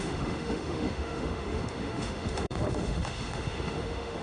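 Korail Mugunghwa-ho passenger coaches rolling past close by, with the steady rumble and clatter of wheels on the rails and one sharper clack a little after the middle.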